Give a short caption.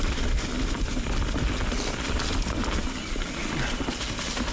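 Mountain bike riding down a dirt singletrack covered in dry fallen leaves and rocks: tyres rolling over leaves and stones, with a steady rumble and many small knocks and rattles from the bike.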